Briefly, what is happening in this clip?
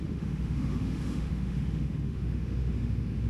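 CFMOTO 450MT adventure motorcycle's parallel-twin engine running steadily under way, its pitch rising and falling a few times with the throttle.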